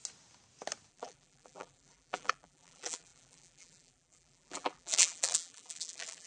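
Trading cards and a crinkly card-pack wrapper being handled on a tabletop: scattered light clicks and taps of the cards, then a cluster of crinkling about four and a half seconds in.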